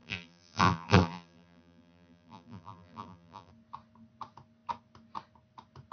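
Clear acrylic stamp block tapped repeatedly onto a Stampin' Pad ink pad to ink the stamp: a quick run of light taps, about five a second, after a couple of louder knocks about a second in.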